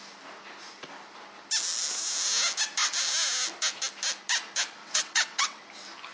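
French bulldog puppy giving a high whine that falls in pitch, near the end. Before it comes a loud hissing rush that breaks into a quick run of short sharp puffs.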